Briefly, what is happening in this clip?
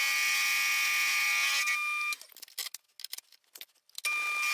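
End mill on a mill-drill taking a deep flat cut in cold-rolled steel round stock, a steady ringing whine.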